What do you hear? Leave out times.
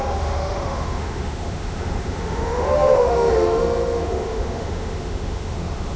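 Electric motors and propellers of a 4S-powered RD230 FPV quadcopter whining, the pitch gliding up and down as the throttle changes.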